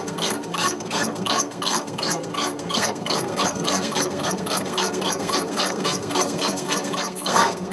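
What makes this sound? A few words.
bakery machine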